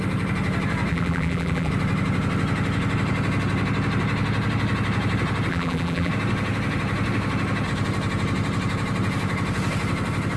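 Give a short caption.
Tour boat's engine running steadily while the boat cruises: an even, low hum with a faint steady higher whine over it.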